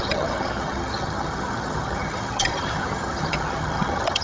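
Sharp clinks of cutlery on plates: one about two and a half seconds in and two close together near the end, over a steady background hiss.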